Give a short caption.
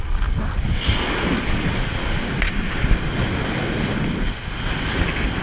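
Wind rushing and buffeting over the microphone of a GoPro mounted on a road bike riding at speed, swelling and easing as the rider's speed and position change.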